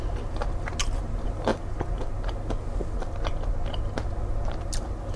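Close-up chewing of a date stuffed with salted butter and almond, with many small, irregular mouth clicks and soft crunches, picked up by a clip-on lapel microphone.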